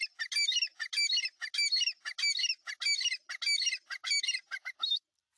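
Grey francolin (Indian grey partridge) calling: a fast run of loud, harsh, repeated notes that stops about four and a half seconds in, followed by one more short note near the end.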